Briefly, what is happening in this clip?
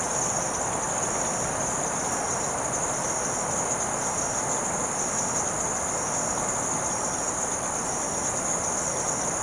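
Evening chorus of insects, a steady high shrill trill, over a dense lower chorus of frogs; it runs on without change.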